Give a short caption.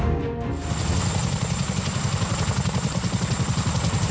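CH-47 Chinook tandem-rotor helicopter hovering, its rotor blades beating in a rapid, even pulse over a steady high whine from its Lycoming T55 turboshaft engines.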